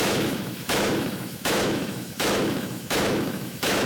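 MAS 49/56 semi-automatic rifle firing six shots in steady succession, about three-quarters of a second apart, each with a fading echo. A steady hiss of compressed air blowing sand over the rifle runs underneath; the rifle keeps cycling through the dust.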